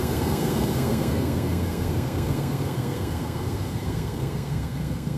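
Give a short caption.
Steady low rumble of beach ambience: small waves washing in, with wind buffeting the microphone.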